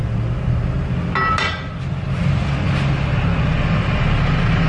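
Two quick ringing metallic clinks as a nonstick frying pan is set down on a gas stove's grate. Then a hiss rises and grows steadily louder as the gas burner under the pan is turned on, over a low steady hum.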